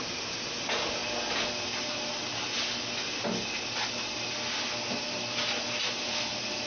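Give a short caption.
Hand dumpling-making at a steel filling tray and aluminium steamer.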